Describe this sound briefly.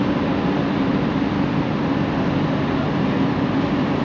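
Bombardier Innovia ART 200 metro train's linear-motor drive humming steadily as it slows into a station.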